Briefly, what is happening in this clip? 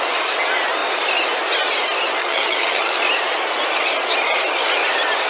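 A large flock of seabirds calling all at once: countless overlapping cries merge into a steady, unbroken din.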